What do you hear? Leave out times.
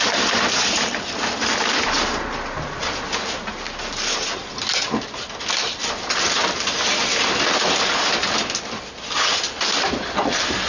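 Split-bamboo strips rustling, scraping and clicking against one another in irregular bursts as they are plaited by hand into a twill-woven winnowing basket (ajiro-mi).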